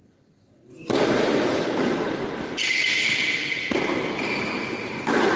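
Tennis racket strings striking the ball on an indoor court: a serve about half a second in, then three more rally shots about one to one and a half seconds apart. Each hit is sharp and rings on in the hall's echo.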